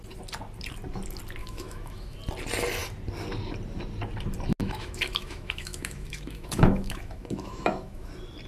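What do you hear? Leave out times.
Close-up wet, sticky squelching of fingers mixing rice into an oily mutton curry gravy on a plate, alternating with chewing and lip smacks from eating by hand.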